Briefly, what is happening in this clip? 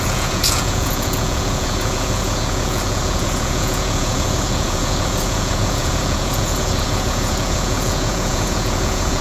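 A large vehicle engine running steadily, a constant low rumble with no change in speed.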